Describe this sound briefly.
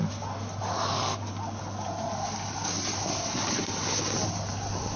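Young black leopard and caracal play-fighting.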